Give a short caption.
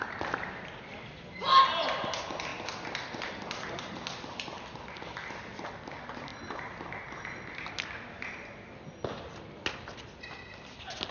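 Table tennis hall.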